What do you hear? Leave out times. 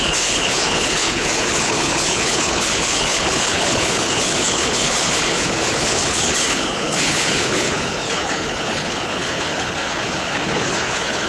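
New York City subway trains on an elevated steel line: an M train of R160A cars pulls out and other trains run in on the adjacent tracks. The steel wheels clatter over rail joints, and a high wheel squeal rises and fades several times.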